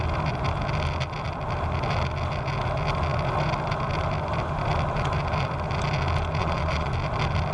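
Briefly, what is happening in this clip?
Wind rushing over a bike-mounted GoPro's microphone while the road bike is ridden at speed: a loud, steady rush, heaviest in the low end.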